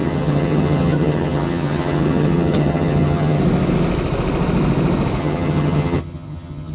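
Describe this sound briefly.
Go-kart engine running hard with tyre noise from the driver's seat.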